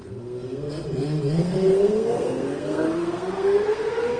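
Honda CBX1000 inline-six with a modified exhaust accelerating, its note climbing steadily in pitch as it pulls through the revs.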